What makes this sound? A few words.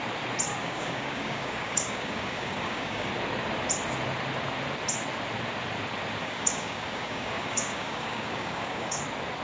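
animal call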